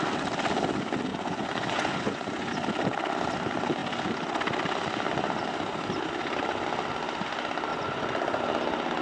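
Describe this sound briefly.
Sikorsky S-92 twin-turboshaft helicopter flying low on approach, its rotor noise running steadily with a steady high whine over it.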